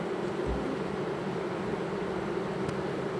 sound of the bees entering a bee hive.. recorded during the annual spring cleaning of the hives
California, United States of America